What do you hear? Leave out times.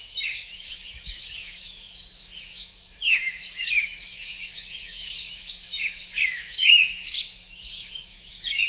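Songbirds chirping and singing, many short quick calls overlapping into a busy, continuous chorus.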